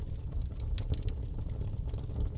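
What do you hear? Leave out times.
Split-log bonfire burning: a steady low rush of flames with scattered sharp crackles and pops from the burning wood.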